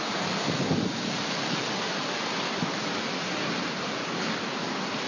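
Strong storm wind and heavy rain: a steady rushing noise with uneven gusts.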